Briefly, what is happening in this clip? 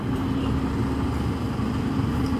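A steady low hum with a faint held tone, even in loudness throughout.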